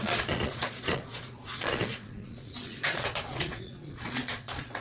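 Paper rustling with light clicks and knocks as sheets of paper and a folder are handled and leafed through, in short irregular bursts that are busiest in the first two seconds.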